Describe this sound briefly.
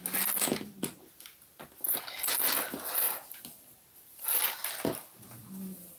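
Handling noise of a quilted fabric piece: intermittent rustling as the fabric is folded and smoothed, with a few small clicks from plastic sewing clips.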